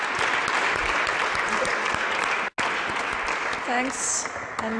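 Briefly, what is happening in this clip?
Audience applauding.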